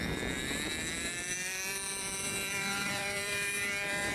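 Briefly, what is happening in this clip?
Radio-control model airplane's engine and propeller running at high throttle.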